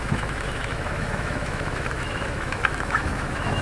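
Motorcycle ridden through rain: steady engine and wind/road noise, with a couple of brief faint high beeps in the second half.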